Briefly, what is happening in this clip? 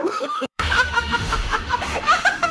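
A person laughing hard in rapid, repeated bursts.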